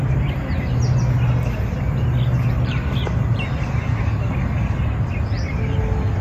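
Birds chirping in short scattered calls over a steady low hum. A steady tone comes in near the end.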